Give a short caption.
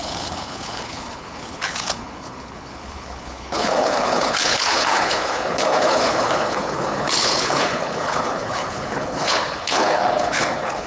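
Skateboard wheels rolling over concrete and tarmac, broken by sharp clacks and knocks of the board hitting the ground as tricks are popped and landed.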